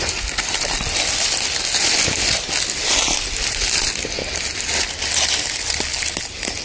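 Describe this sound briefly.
Footsteps crunching and rustling through dry dead leaves and twigs.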